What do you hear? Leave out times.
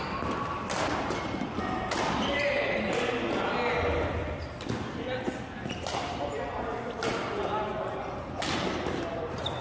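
Badminton rackets striking a shuttlecock during doubles rallies: sharp hits at irregular intervals.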